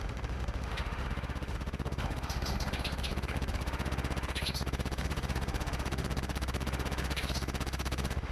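Harsh rapid rattling noise over a low steady hum, with short rising chirps on top, cutting off suddenly near the end.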